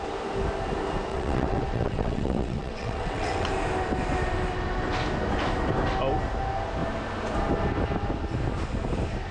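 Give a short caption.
Suspended swinging gondola ride car running along its overhead track: a steady, loud rumble with rattling from the wheels on the rail and a faint steady whine.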